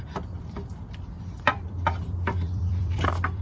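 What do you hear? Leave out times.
Teak chair parts knocking and clicking against each other as they are handled and fitted together by hand: a scatter of light wooden knocks.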